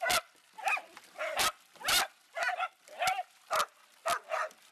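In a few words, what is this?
dog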